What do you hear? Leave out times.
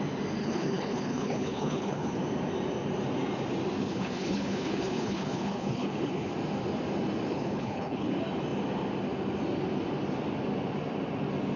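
E7/W7-series shinkansen pulling into a station platform and slowing, its cars running past close by with a steady rushing noise over a low, even hum.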